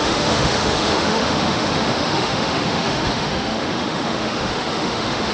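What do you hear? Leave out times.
Storm-driven sea: waves breaking and rushing.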